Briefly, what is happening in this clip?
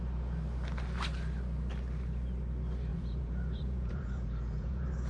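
Steady low engine rumble of a motor running without change.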